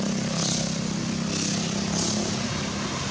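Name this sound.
vehicle engine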